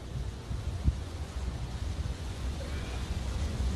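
Steady outdoor noise with wind rumbling on the microphone, and one short knock about a second in.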